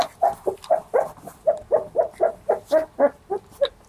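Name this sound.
puppy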